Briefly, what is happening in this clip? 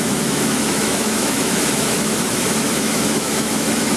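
Cessna 172's piston engine and propeller running steadily in flight, a constant low drone heard from inside the cabin.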